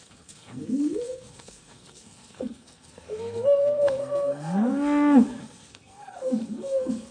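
Cattle mooing: a short rising call about half a second in, a long call in the middle that climbs in pitch near its end and is the loudest, and a shorter call near the end.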